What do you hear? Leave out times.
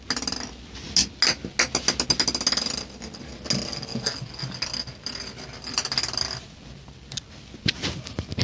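Dogs' fur, paws and mouths rubbing, scratching and knocking right against the phone's microphone as a German shepherd puppy and a bigger dog play over a ball.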